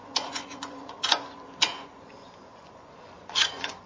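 About half a dozen sharp, irregular clicks and taps of hand tools and parts being handled while the new carburetor is fastened onto a Briggs & Stratton riding-mower engine, the loudest right at the start.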